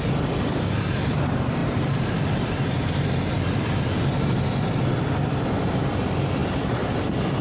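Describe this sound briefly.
Rockwell Commander 114's single piston engine and propeller, heard inside the cabin, droning through approach and landing.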